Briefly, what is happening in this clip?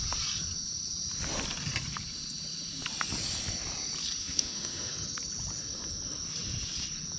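Steady, high-pitched insect chorus droning throughout, with a low rumble underneath.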